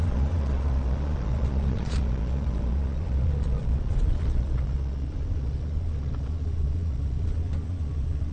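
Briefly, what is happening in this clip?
A 1970 Chevrolet 2500 pickup driving, heard from inside the cab: a steady low engine drone over tyre and road noise.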